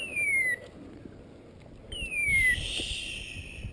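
A high whistled call gliding downward over less than a second, repeated about every two seconds. A brief rustling hiss comes about two seconds in.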